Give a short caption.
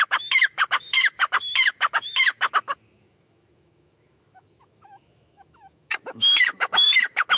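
Female grey francolin calling.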